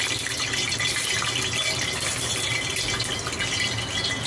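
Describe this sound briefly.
Hot oil sizzling and crackling steadily in a cast-iron kazan around a whole onion frying in it, the step that takes the smell off the oil before making plov.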